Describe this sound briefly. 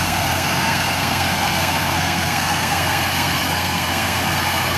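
Two Massey Ferguson 385 tractors' diesel engines running together under load, hauling a heavily loaded sugarcane trolley: a steady low drone.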